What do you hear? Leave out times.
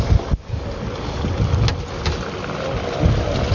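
Wind buffeting the camcorder microphone in irregular low rumbles, with a few sharp clicks.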